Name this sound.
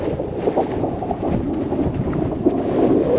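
wind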